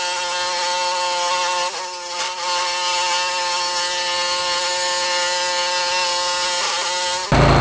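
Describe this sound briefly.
Scroll saw running steadily, its #5 reverse-tooth blade cutting half-inch MDF: an even, buzzing hum of several tones.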